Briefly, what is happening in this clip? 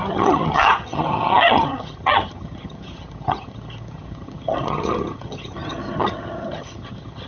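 Dogs play-fighting over a plush toy, growling with sharp barks and yips in between.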